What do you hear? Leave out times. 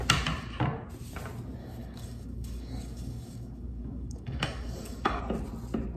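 Scissors cutting construction paper and the paper being handled.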